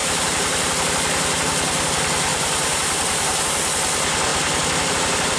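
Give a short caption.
Large band sawmill running with its blade cutting through a big timber: a loud, steady mix of saw noise and drive machinery.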